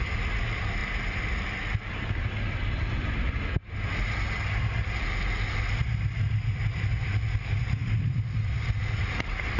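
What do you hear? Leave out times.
Wind and a light aircraft's engine droning on a camera mounted outside the plane.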